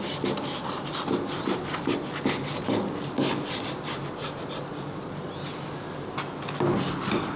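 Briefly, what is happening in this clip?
Large kitchen knife cutting through the baked crust of a meat pie on a wooden board: crackling and rubbing of the blade through the crust.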